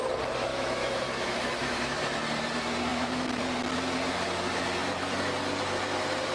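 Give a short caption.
Mercedes-Benz truck's diesel engine heard from inside the cab, pulling hard. Its note climbs in pitch again and again as it works up through the gears, with brief drops at the gear changes.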